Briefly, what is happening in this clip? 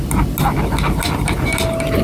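Silicone spatula scraping and pressing custard through a fine-mesh metal strainer.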